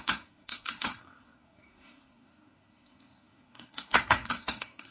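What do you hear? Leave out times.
Quick runs of small, sharp metal clicks and taps from a steel pick and pins against a brass pin-tumbler lock cylinder as it is taken apart.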